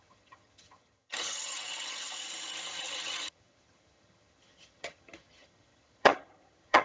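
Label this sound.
cordless drill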